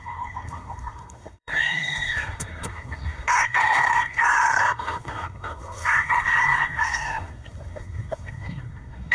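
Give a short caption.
Gamefowl roosters crowing several times in loud spells, with chickens clucking between the crows.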